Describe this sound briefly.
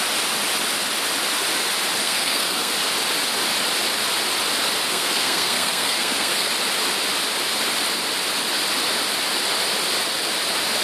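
Mountain stream rushing over smooth bedrock slabs and small cascades: a steady, loud rush of water.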